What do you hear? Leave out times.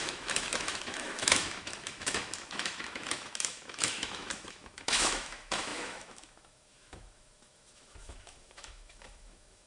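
Plastic cereal bag crinkling and rustling as it is opened and handled, and dry Oreo O's cereal rattling into a ceramic bowl as it is poured.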